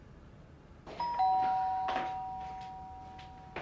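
Two-tone doorbell chime: a higher note about a second in, then a lower note a moment later, both ringing on and slowly fading.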